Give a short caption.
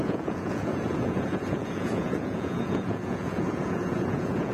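Steady rush of wind buffeting the microphone, mixed with road and engine noise from a moving vehicle travelling at speed.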